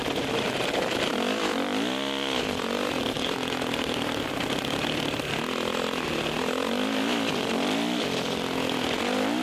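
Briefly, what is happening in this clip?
Dirt bike engine running under way on a gravel trail, its note climbing and dropping again and again as the throttle is worked and gears change. A steady rush of wind and tyre noise runs under it.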